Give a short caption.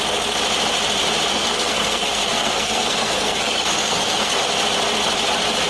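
1973 VW Thing's air-cooled flat-four engine running steadily at a constant speed.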